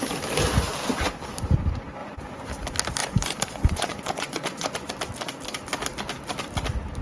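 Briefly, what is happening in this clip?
A quick run of light clicks and taps.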